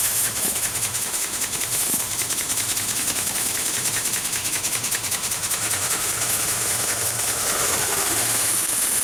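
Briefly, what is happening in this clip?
A radio-controlled flapping-wing ornithopter's Turnigy 2211 brushless motor and reduction gearbox buzzing as it drives the wings.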